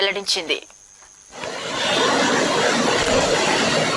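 Floodwater rushing along a flooded street: a steady rush of moving water that fades in about one and a half seconds in, after a few words of narration.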